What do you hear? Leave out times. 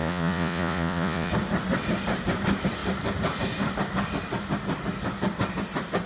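Ivatt Class 2 2-6-2 tank locomotive No. 41298 pulling away with a train of carriages. Its exhaust chuffs start as a slow beat and quicken to a rapid one as it gathers speed. The chuffs are loudest as it passes and fade as it draws away.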